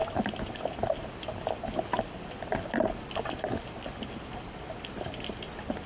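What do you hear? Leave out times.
Muffled underwater noise heard through a camera mounted on a speargun.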